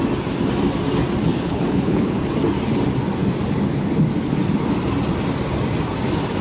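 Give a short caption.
Steady running noise of a diesel-hauled train heard from inside a carriage: a continuous low rumble of wheels on rail with the Class 47 locomotive's diesel engine working under power.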